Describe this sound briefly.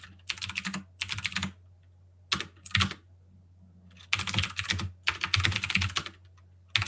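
Typing on a computer keyboard.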